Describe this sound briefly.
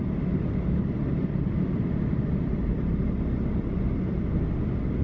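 Steady engine hum and road noise heard from inside an SUV's cabin as it drives slowly through city traffic.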